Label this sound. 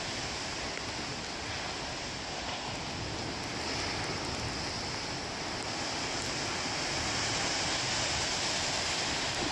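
ocean waves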